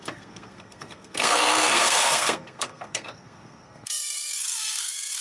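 A handheld power tool runs in a loud burst of about a second on a suspension bolt, with a few metal tool clicks. About four seconds in, a second, thinner and higher-pitched run lasts about a second and a half and stops abruptly.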